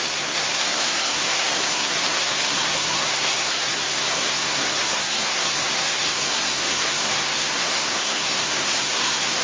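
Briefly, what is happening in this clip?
Small waterfall pouring and splashing down stepped rock ledges: a steady, even rushing hiss that never lets up.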